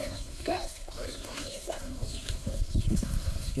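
Hens clucking, with short high falling chirps of small birds over a low background rumble.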